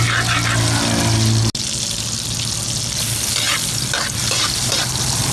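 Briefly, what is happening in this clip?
Garlic and onion, later sliced bitter gourd, sizzling in chicken fat and butter in a wok while a spatula stirs and scrapes the pan, with frequent sharp scraping clicks.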